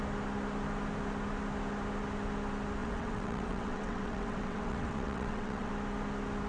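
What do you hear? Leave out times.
Car driving, heard from an action camera mounted on the hood with wind-reduction audio: steady road and wind noise under a steady engine hum.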